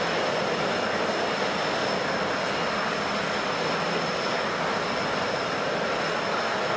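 Boeing 777-200ER's Pratt & Whitney PW4000 turbofans running steadily on the ground: a constant high whine over a broad jet rush, with no rise or fall.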